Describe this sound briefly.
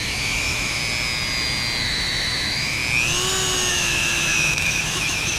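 Handheld rotary tool with a small carving burr grinding into beech wood.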